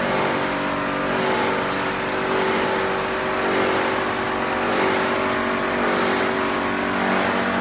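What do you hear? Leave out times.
Plastic film washing line running: electric motors and the inclined belt conveyor feeding waste PE and PP film bags make a steady mechanical drone with several held tones.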